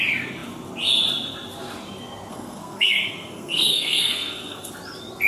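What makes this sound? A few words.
bulbul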